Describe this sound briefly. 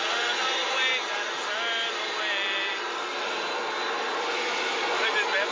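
Steady rush of wind on a phone's microphone, with a man's voice faintly heard beneath it.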